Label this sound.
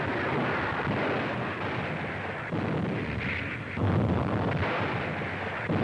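artillery fire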